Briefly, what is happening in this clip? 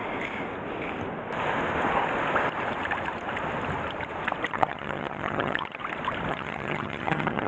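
Wind buffeting the microphone over waves washing on a rocky shore.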